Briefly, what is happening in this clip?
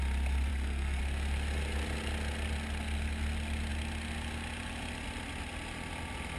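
Go-kart engine running at racing speed, heard from onboard the kart with a deep rumble of wind and vibration on the camera.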